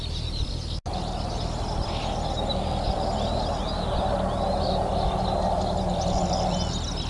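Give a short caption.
Small birds chirping and singing over a steady low hum.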